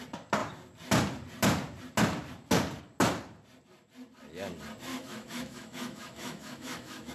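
Hand saw cutting through a wooden board: strong, even strokes about two a second, then from about four and a half seconds in lighter, quicker strokes.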